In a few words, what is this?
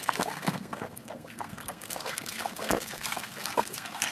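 dog splashing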